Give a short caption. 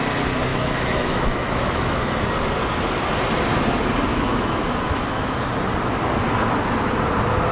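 City street traffic.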